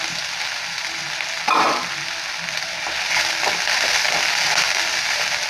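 Diced onions, green chillies, ginger and garlic sizzling in hot oil, stirred with a wooden spatula: a steady frying hiss with scrapes and clicks, one sharper knock about one and a half seconds in, and busier stirring in the second half.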